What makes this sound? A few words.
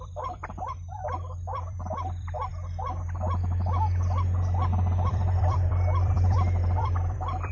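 waterhen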